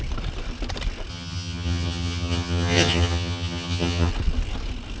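Santa Cruz Bronson C carbon full-suspension mountain bike rolling fast down a dirt singletrack: a steady low rumble of tyres and wind on the microphone, with sharp rattles and knocks from the bike over rough ground, the loudest about three seconds in.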